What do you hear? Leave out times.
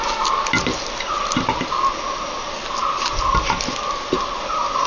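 A knife cutting through soft steamed nendran banana, with scattered soft pats and clicks as the slices drop into a clay bowl. A steady, wavering tone runs underneath.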